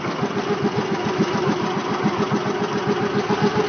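Motorized outrigger boat's engine running steadily, a rapid even chugging, with a hiss of wind and water over it.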